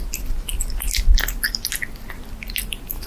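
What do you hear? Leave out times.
Black cat chewing wet cat food mixed with egg yolk, heard close up as a steady run of small wet clicks and crackles.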